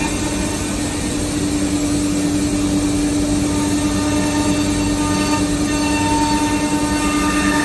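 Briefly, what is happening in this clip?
Woodtron W3618 CNC overhead router running and machining a board on its vacuum table: a steady mechanical hum with one constant low tone, and higher tones that come and go as the head moves.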